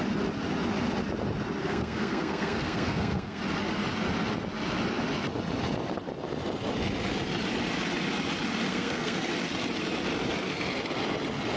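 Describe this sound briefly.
Metal dragging and scraping along the road under a moving vehicle, throwing sparks.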